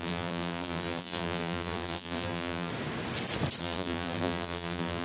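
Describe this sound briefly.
A kitten's claws and paws scrabbling and patting on a satin bedcover: faint, irregular light clicks and scratchy rustles.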